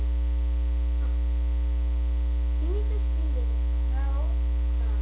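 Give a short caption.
Loud, steady electrical mains hum with a ladder of overtones, picked up by the recording itself and drowning out the room; faint voice sounds rise and fall under it a few times.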